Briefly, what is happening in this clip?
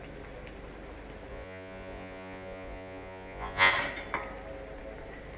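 Breadcrumb-coated egg kababs deep-frying in hot oil in a pan: a steady, faint bubbling sizzle with scattered small crackles.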